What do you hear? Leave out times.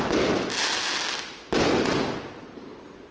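Trigger Happy 32-shot 1.3G firework barrage cake firing.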